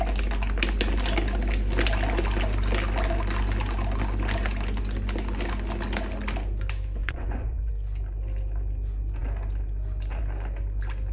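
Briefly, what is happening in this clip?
Water running and splashing into a stainless steel bowl of peanuts.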